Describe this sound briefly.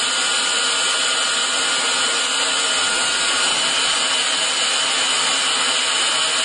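CNC lathe drilling into a spinning brass bar: a steady machining hiss with a high whine from the spindle and cut.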